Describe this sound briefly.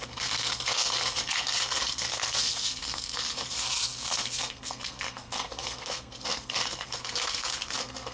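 Trading card pack wrapper being torn open and crinkled by hand.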